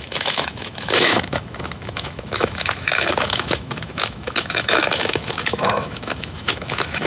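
Foil wrapper of a Topps Chrome trading card pack being torn and crinkled in the hands, a run of short rips and crackles.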